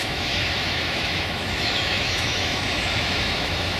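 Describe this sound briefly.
Steady low rumble of distant engine noise, the background hum of a city.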